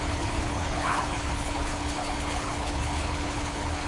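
Steady low rumble of room noise with a constant electrical hum.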